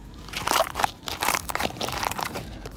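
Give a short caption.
White slime packed with foam rings being squeezed and kneaded by hand, the foam beads giving a dense, crackling crunch.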